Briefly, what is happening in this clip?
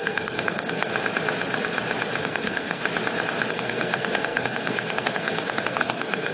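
MIG welding arc in globular transfer, the wire feed left at the short-circuit setting and the voltage raised to around 24.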